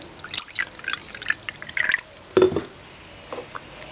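Water poured from a drinking glass into a plastic bowl of vinegar, splashing and dripping, with a louder burst about two and a half seconds in.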